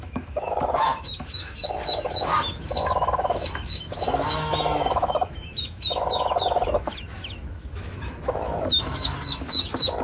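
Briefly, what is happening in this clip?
Newly hatched ducklings peeping in quick runs of short high chirps, mixed with the lower repeated clucking of the broody hen they hatched under.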